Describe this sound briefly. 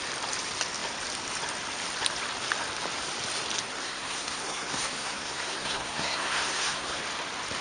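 Rain falling: a steady hiss with scattered sharp ticks of drops.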